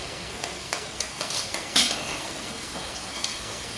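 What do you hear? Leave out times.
Chicken and tomatoes sizzling in a steel karahi wok over gas flames, with scattered clanks and scrapes of metal pans and utensils.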